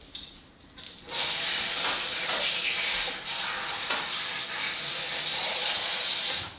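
Kitchen faucet running water into a pot, rinsing collard greens. The water comes on about a second in as a steady rush and shuts off shortly before the end.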